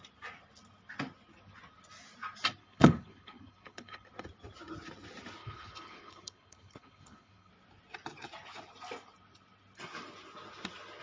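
Handling noise: scattered clicks, knocks and rubbing as hands work the cables and back panel of an amplifier cabinet, with one sharper knock about two and a half seconds in.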